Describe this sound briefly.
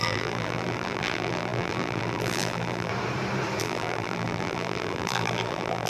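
Chopped onion and garlic sizzling as they fry in hot oil in a metal kadai, with the clinks of a spoon stirring against the pan.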